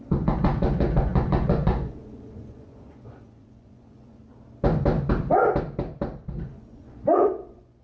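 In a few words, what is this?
dog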